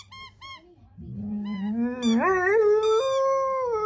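Squeaky sprout toy squeaking three times in quick succession, then a black Labrador howling: one long howl that starts low, rises and holds, with further squeaks of the toy over it.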